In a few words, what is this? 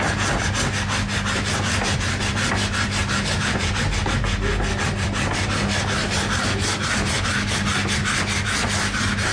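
canvas rubbing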